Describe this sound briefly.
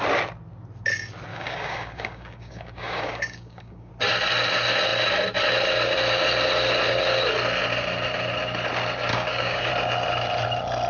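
Turin DF64P grinder with new Gorilla Gear flat burrs grinding through a small batch of coffee beans to purge the burrs ahead of a dose.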